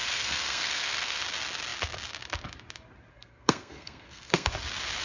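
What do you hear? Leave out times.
Aerial fireworks display: many sharp bangs of shells bursting at irregular intervals.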